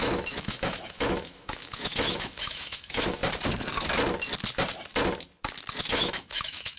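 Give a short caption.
Plastic squeeze bottle laying pancake batter onto a hot griddle: a dense, irregular crackling and clicking of sputtering batter and sizzle.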